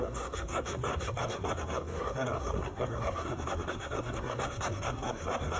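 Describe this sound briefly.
Sharpie marker scratching on paper in quick, repeated back-and-forth strokes as it fills in a small area with solid black; faint.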